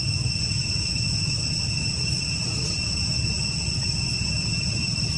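Steady chorus of insects shrilling in several unbroken high tones, over a steady low rumble.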